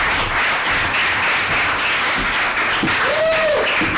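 Audience applauding, a dense steady clatter of clapping hands, with one rising-and-falling whoop about three seconds in.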